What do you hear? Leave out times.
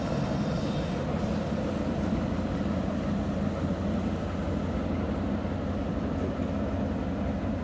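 Diesel-hydraulic engine of a red class 346 (ex-DR V 60) shunting locomotive running as it moves a rake of coaches slowly along the track, with the rumble of wheels on rails.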